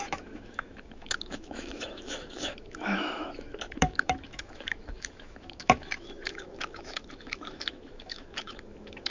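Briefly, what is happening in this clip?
Close-miked eating of thick, hot rice porridge with cured pork.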